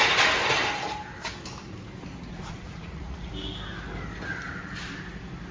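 A burst of noisy workshop clatter in the first second, then a few light metal taps at the rear axle housing as a new axle oil seal is set in place. Crows cawing in the background.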